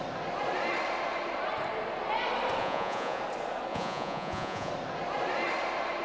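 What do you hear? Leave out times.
Volleyball rally in a gymnasium: the ball being struck with sharp smacks.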